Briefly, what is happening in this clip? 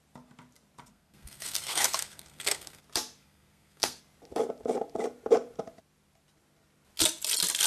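Crunchy crackling and popping of plastic 3D prints being peeled off a flexible Creality printer build sheet. It comes in several bursts of crackle and clicks, with short silent gaps between the clips.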